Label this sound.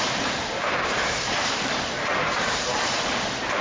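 steam engine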